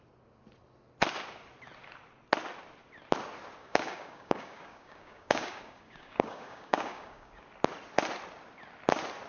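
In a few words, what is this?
firework cake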